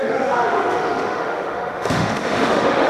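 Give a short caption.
Futsal game in an echoing sports hall.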